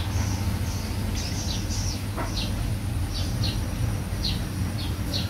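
Small birds chirping in the background: a string of short, high, falling chirps every half second or so, with a lower falling squeak about halfway through, over a steady low hum.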